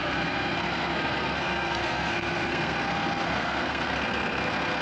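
Kubota loader tractor's diesel engine running steadily as the tractor drives slowly past close by, with an even, pulsing engine note.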